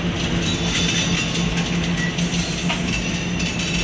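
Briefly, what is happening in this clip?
Double-deck commuter train rolling slowly past and away: a steady low rumble and hum from the wheels and running gear, with short high-pitched wheel squeals here and there, fading gradually.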